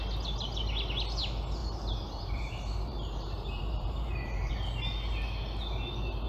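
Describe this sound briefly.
Wild songbirds singing.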